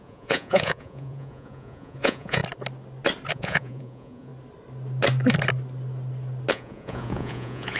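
.22 Brocock Sniper XR Sahara pre-charged pneumatic air rifle firing a string of about five shots one to two seconds apart. Each shot is a sharp crack followed by a couple of lighter clicks.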